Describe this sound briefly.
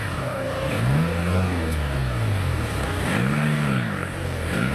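A LuAZ-969's 1.6-litre diesel engine revving up and down over and over in repeated surges as the 4x4 works under load through deep bog mud.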